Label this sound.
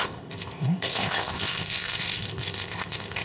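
tape measure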